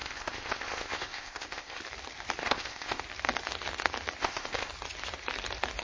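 Light rain falling, many small drops ticking at an irregular rate.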